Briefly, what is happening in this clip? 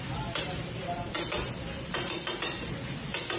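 Metal spatula clanking and scraping on a large flat iron tawa as pav bhaji is chopped and mashed, in irregular quick strikes, often two to four in a row. Under it runs a steady sizzle from the mixture frying in butter.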